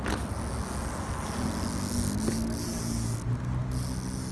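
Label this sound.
vehicle engine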